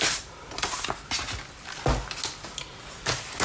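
Paper rustling as the pages of a paper notebook insert are flipped and the insert is pulled out of a traveler's notebook, with two sharp taps, one about halfway through and one near the end.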